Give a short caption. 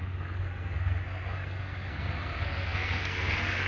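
A small hatchback car driving past close by.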